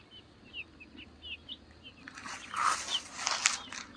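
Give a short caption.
Young chickens foraging, with soft low clucks and many short, high, falling peeps.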